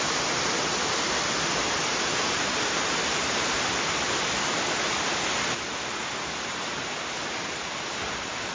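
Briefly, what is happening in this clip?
Waterfall spilling over granite into a plunge pool.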